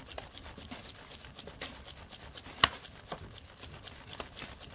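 Cooking fire crackling, with irregular small pops and one louder snap about three seconds in.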